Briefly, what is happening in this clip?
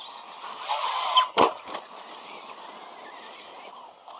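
Electric RC monster truck's brushless motor and drivetrain whining over dirt, swelling and fading as the truck accelerates, turns and passes close.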